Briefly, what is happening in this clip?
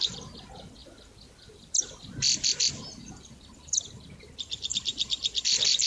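Nestling songbirds begging in the nest.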